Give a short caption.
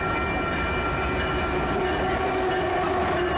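Union Pacific geometry train passing through a station.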